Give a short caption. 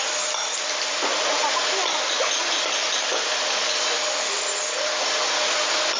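Thin pointed steel carving tool scraping and picking at a small hardwood carving held in a metal vise: a continuous fine scratching full of tiny clicks.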